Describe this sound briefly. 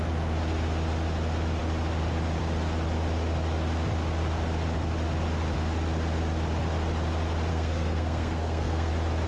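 Cessna 172's piston engine and propeller running steadily in flight, a loud unbroken drone with a strong low hum and a rushing noise over it.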